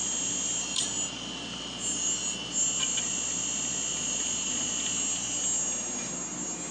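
Uncovered Maxtor 540 MB hard drive running, with a steady high-pitched whine over a low hum. A sharp click comes a little over half a second in, and the whine drops out briefly before coming back about two and a half seconds in.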